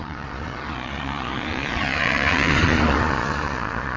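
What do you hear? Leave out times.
A car passing on the road.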